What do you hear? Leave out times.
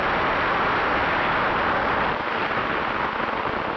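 Radio-controlled Valiant model airplane's motor and propeller running in flight, heard from the onboard camera under heavy wind rush on its microphone.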